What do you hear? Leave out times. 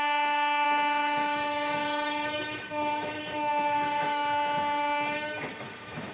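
Indian Railways WAP-1 electric locomotive's horn sounding a pattern of blasts.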